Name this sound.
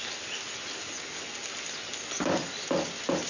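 spatula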